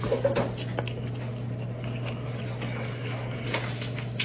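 Close-miked chewing of king crab meat, with scattered small wet clicks and smacks over a steady low hum.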